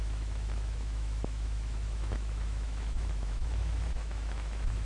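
Steady hiss and low hum of an old optical film soundtrack, with a couple of faint clicks about one and a half and two and a half seconds in.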